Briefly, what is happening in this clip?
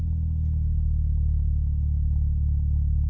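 VW Golf 7 GTI Clubsport's turbocharged four-cylinder through a Friedrich Motorsport 76 mm cat-back exhaust with pre-silencer, heard at the tailpipe. The engine settles from higher revs into a steady idle.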